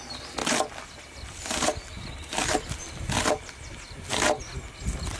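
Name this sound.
knocking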